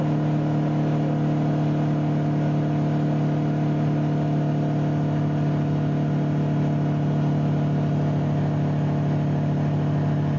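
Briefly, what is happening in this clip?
Ultralight aircraft's piston engine and propeller running steadily in cruise flight, heard from inside the cockpit: an even, unchanging hum with a strong low pitch.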